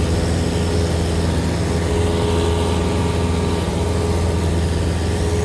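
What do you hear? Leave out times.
Piston engine and propeller of a single-engine light plane in flight, heard inside the cabin: a loud, steady drone with a deep hum, its pitch shifting slightly now and then.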